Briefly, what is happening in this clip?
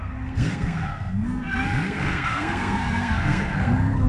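Drift car engine revving hard up and down over and over as the car slides.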